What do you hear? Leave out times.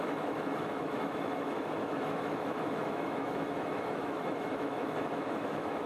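Webster & Bennett EM 72-inch vertical borer running under power with its table turning: a steady machine drone with a constant thin high whine.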